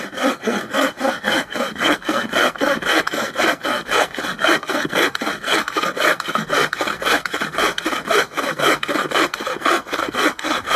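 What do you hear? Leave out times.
Hand saw cutting through a log of firewood in quick, even back-and-forth strokes.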